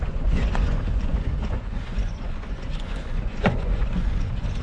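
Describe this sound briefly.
Mountain bikes riding a rocky dirt trail, heard through an action-camera microphone on a following bike: a steady deep rumble of wind buffeting the microphone, tyres rolling over gravel and rock, and frequent sharp clicks and rattles as the bike hits stones.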